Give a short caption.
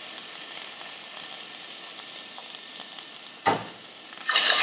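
Food sizzling in a hot pan: the sizzle fades.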